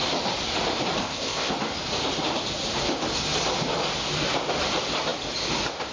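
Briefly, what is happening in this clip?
Toyama Chihō Railway electric train running at speed, heard from inside the passenger car: continuous running rumble with wheels clicking over rail joints.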